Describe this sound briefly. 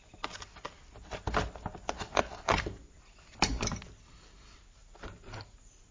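Hand work on a Predator 420 cc engine's plastic air filter housing as it is unbolted and pulled off to bare the carburetor.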